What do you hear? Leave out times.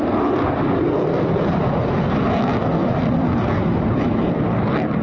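Twin Pratt & Whitney F119 turbofan engines of an F-22 Raptor flying past low: a loud, steady jet noise.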